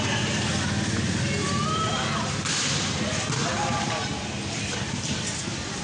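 A volleyball being struck by hand during a rally: two sharp smacks less than a second apart near the middle, over a steady murmur of voices from the court and onlookers.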